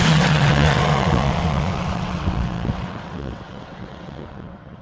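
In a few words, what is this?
aircraft engine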